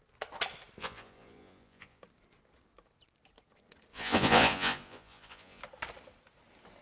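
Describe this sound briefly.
Light scattered clicks and taps of hand work on a boat's aluminium transom: dabbing marine silicone over a screw hole and driving the screw of a transducer cord clamp.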